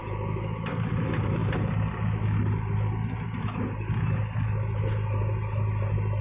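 Diesel engine running steadily close by, a constant low hum without revving.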